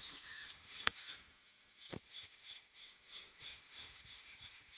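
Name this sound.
bird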